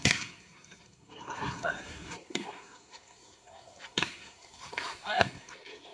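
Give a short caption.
A volleyball being struck by hands during outdoor play, a few sharp slaps spread through the rally, among players' shouts and talk.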